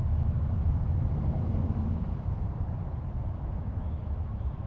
State Highway 17, Silverdale, Auckland, New Zealand
A short recording of the ambient sounds by the road.